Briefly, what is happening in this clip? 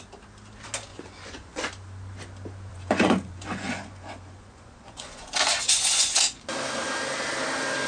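Clicks and knocks of a tape measure being pulled out and handled.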